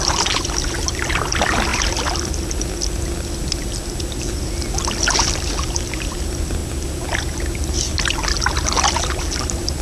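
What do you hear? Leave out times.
Kayak paddle strokes in calm water among floating ice.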